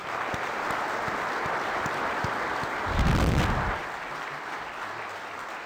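Audience applauding, starting at once and slowly fading toward the end, with a brief low rumble about two and a half seconds in.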